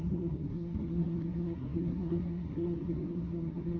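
GE AC44i diesel-electric locomotives passing, their engines running with a steady low drone over a rumble.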